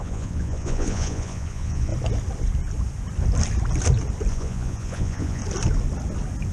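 Wind buffeting the microphone aboard a small fishing boat at sea, a steady low rumble with hiss over it, and a few sharp knocks scattered through.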